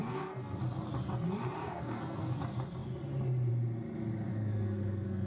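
Twin-turbocharged V8 of an 850 hp Ford GT blipped twice in quick succession, each rev rising and falling with a hiss on top, then settling back to a steady idle.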